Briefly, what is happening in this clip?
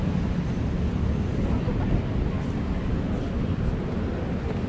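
Steady low rumble of wind buffeting a phone's microphone outdoors, with a few faint ticks.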